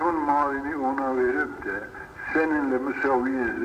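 A man's voice speaking without a break, from an old recording that sounds muffled and thin, with its high end cut off.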